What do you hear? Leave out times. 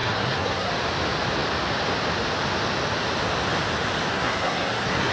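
Waterfall and its rapids pouring in high flow, a steady, even rush of water; the falls are swollen by rain and snowmelt off the mountain.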